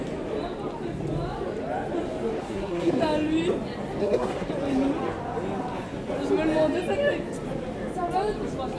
Namur station. This place is really busy. In order to represent Namur, I had the moral obligation to go there in rush hour, even if possible on a Friday evening. You can hear in this recording the pedestrian crossing, the red light, the buses, the crowd, the escalators, and then the large service corridor. On the platforms, I let several trains leave, before heading home.